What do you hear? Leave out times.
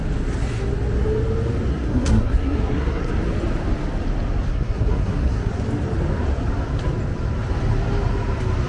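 City street traffic.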